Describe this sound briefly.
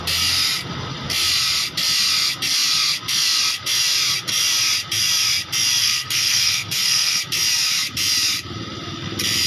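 Thin abrasive disc on a motor-driven grinder cutting new teeth into a steel handsaw blade.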